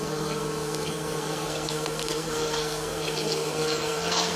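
Honeybees from an open hive buzzing in a steady, even hum, with a few faint clicks.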